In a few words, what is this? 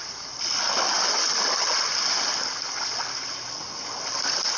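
waves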